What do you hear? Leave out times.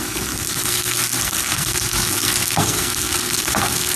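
Onions and leftover cooked rice sizzling in oil in a frying pan, stirred with a metal spoon that knocks against the pan now and then.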